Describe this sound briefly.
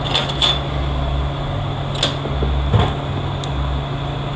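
Irregular metal knocks and clinks, about ten of them.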